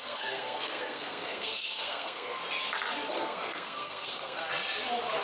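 Tableware clinking: short, scattered clicks of dishes and cutlery against the steady clatter and chatter of a busy eating place.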